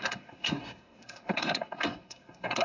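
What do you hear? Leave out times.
Socket ratchet clicking in half a dozen short bursts with pauses between, as a 13 mm bolt on a car battery's hold-down brace is turned.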